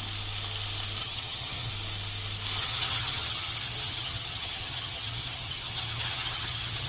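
Grated carrots sizzling in hot ghee in an aluminium pot, a steady high hiss as they start to fry.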